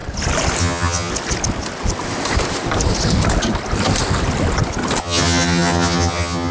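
Wind buffeting the microphone on a small open boat at sea, with sea water slapping around the hull and scattered clicks and knocks from handling gear in the boat. A stronger gust rumbles about two thirds of the way through.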